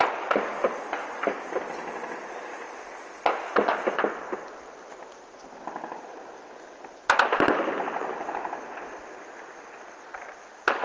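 Machine-gun fire in short bursts: four volleys of rapid shots a few seconds apart, each followed by an echo.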